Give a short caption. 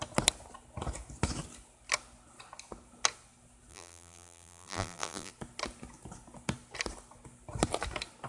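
Fingers tapping and handling a smartphone: irregular soft clicks and taps over a faint steady hum.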